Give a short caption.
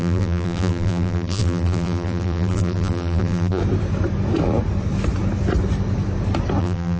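Steady low machine hum with scattered knocks and taps as the bare metal floor of a car is handled.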